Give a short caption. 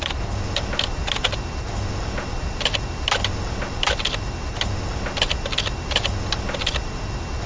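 Typing on a computer keyboard.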